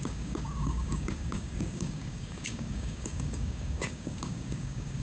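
Kingfisher nestlings shuffling on the dry nest litter in their earthen burrow, making faint, irregular clicks and scratches, with one faint short chick call about a second in.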